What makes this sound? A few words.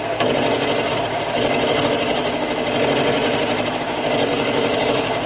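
lathe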